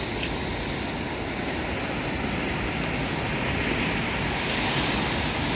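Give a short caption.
Steady rush of ocean surf breaking and washing over a rocky shore, with wind blowing across the microphone.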